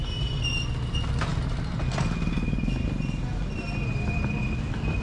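City street traffic: a steady low rumble of passing cars and motorbikes, with a thin high tone held through much of it.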